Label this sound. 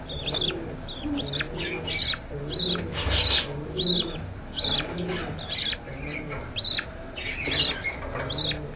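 budgie chick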